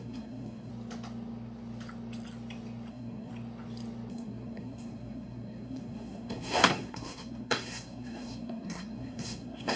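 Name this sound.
cutlery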